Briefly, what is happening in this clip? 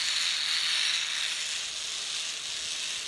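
Zip line trolley pulleys running along the steel cable, with wind rushing past.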